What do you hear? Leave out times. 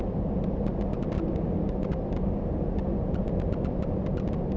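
Bus cruising at motorway speed, heard from inside the cabin: a steady low engine drone and tyre-on-road rumble, with many small clicks and rattles throughout.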